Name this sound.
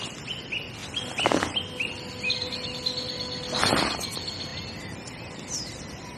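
bird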